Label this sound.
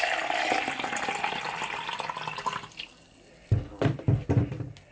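pouring water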